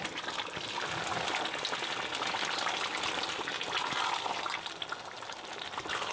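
Wooden spoon stirring a thick, oily stew of greens, meat and fish in red palm oil around a metal pot: wet squelching and scraping over the sizzle of the pot on the heat.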